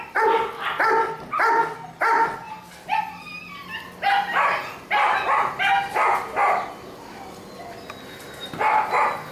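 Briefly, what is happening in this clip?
Dobermann puppy barking in quick runs of short, high-pitched barks and yaps, excited play barking over a rope tug toy.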